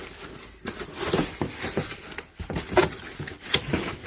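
Packaging rustling and items being handled during unboxing: irregular crinkles, scrapes and light knocks starting about half a second in.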